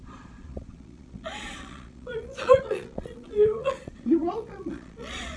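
A young woman's wordless, emotional vocalizing starting about one and a half seconds in: a breathy gasp, then a run of short, high, wavering whimpers and half-words. She is overwhelmed with emotion at the reveal of her new nose.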